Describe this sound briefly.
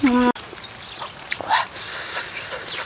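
Eating sounds: small clicks and crackles of a boiled eggshell being peeled by hand, and chewing.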